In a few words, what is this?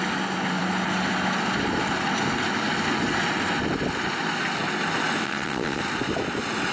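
combine harvester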